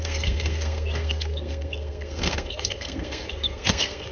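Young chicks, about two and a half weeks old, peeping with many short, high chirps at close range. A few sharp clicks come from pecking at a galvanized metal feeder, and a low rumble runs underneath.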